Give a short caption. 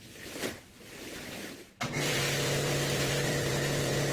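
Rug-cleaning equipment at work: a few short hissing spray bursts.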